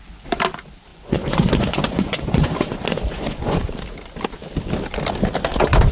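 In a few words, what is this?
fishing tackle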